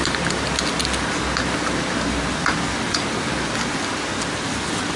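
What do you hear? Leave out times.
Small plastic Tamagotchi-shaped candy case being handled and pried open.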